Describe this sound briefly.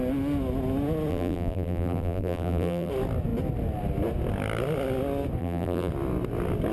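Dirt bike engine heard close up from a camera mounted on the bike, revving up and down without a break as the rider accelerates and backs off around a motocross track.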